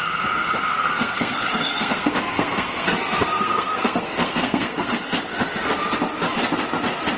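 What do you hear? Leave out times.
Bombardier R179 subway train humming steadily at the platform.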